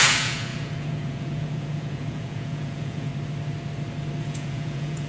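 Homemade 4-inch PVC compressed-air cannon firing: a single sharp bang right at the start, followed by a rush of air that fades over about half a second. A steady low hum follows, with a few faint ticks near the end.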